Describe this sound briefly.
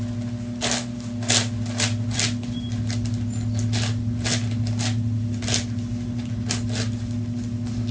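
Plastic layers of a YuXin 9x9x9 puzzle cube clicking and clacking as they are turned by hand, in irregular runs of quick turns with short pauses, over a steady low hum.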